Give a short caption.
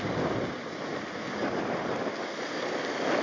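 Semi truck diesel engine running, with wind on the microphone.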